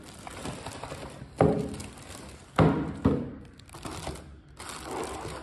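Cardboard packaging being handled: the inner tray of a headphone box is slid out of its outer sleeve with rubbing and scraping. There are three sharp knocks of cardboard against a wooden table, one about one and a half seconds in and two about two and a half seconds in.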